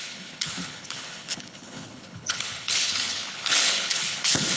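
Kendo bout: a sharp crack of bamboo shinai at the start, then a few isolated knocks as the fencers separate. Hoarse kiai shouts follow, with another loud crack about four seconds in and a rising shout near the end.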